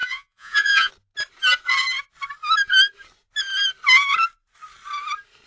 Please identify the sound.
Sound effects > Objects / House appliances
Soap tray sliding (annoying sound) 2
Subject : Sliding a plastic soap tray against the bathroom sink, to make this stringent/strident sound. Date YMD : 2025 04 22 Location : Gergueil France. Hardware : Tascam FR-AV2, Rode NT5 Weather : Processing : Trimmed and Normalized in Audacity.
NT5, soap-tray